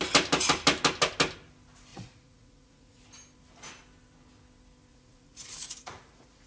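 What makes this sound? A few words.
knocking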